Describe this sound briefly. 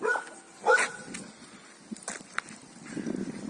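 A dog barking.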